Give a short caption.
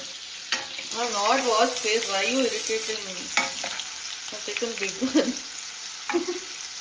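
Chopped onions frying in hot oil with mustard seeds, sizzling steadily, while a spatula stirs them, scraping and clicking against the pan.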